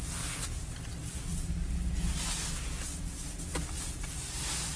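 Wind rumbling on the microphone of a rider on a chairlift: a steady, uneven low rumble with hissing gusts that swell and fade about every two seconds.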